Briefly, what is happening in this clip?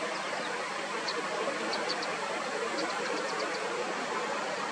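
Steady rushing outdoor background noise.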